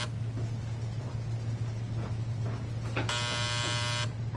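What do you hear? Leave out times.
Telephone ringing with a buzzing ring.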